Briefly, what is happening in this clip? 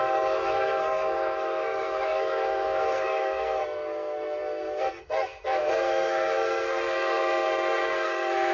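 Steam locomotive exhaust chuffing under a low rumble as the train approaches.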